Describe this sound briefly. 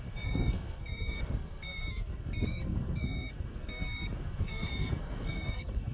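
Paragliding variometer beeping its climb tone.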